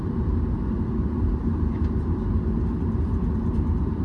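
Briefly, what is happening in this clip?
Cabin noise of a Boeing 737-800 taxiing.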